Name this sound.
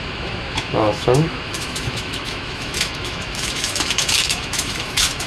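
card pack wrapper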